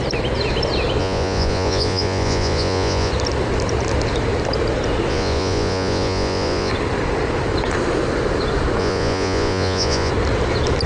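Steady low outdoor rumble with scattered faint high chirps, and a single sharp click about seven and a half seconds in.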